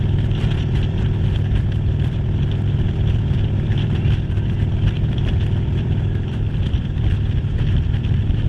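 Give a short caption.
Motorcycle engine running steadily at an even speed during a ride, with no change in pitch.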